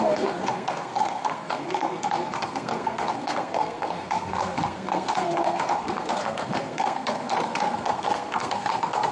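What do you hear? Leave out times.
Horses' hooves clip-clopping at a walk on a paved village street, a steady run of hoof strikes throughout, with people talking in the background.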